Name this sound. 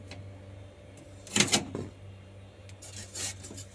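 cat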